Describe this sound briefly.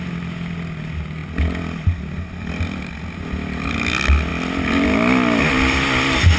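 Yamaha YZ250F four-stroke single-cylinder dirt bike engine, heard from a helmet camera, revving up and falling back again and again as the rider accelerates and shifts, with wind rush on the microphone. Several sharp knocks stand out above the engine.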